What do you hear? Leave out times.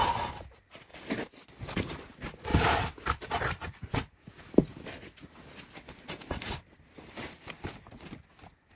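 Steel floor jack being worked by its long handle under the car: irregular scraping and rustling.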